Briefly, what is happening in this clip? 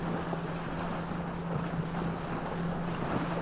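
Boat engine running with a steady low drone under wind and water noise.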